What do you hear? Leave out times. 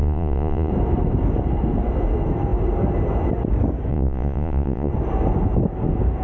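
Hong Kong double-decker tram running along its rails, heard from on board: a steady rumble with constant rattling from the car and wheels on the track.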